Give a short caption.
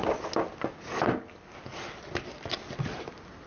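Hands handling a shrink-wrapped DVD box set: irregular crinkling and rustling of the plastic wrap, with sharp clicks and knocks.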